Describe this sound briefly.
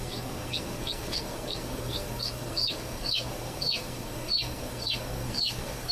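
A chick peeping.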